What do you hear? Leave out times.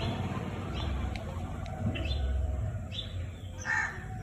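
A crow cawing.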